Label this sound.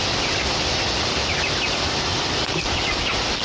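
bird chirps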